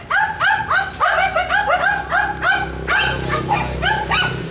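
A dog barking in a fast, steady run of short barks, about three or four a second.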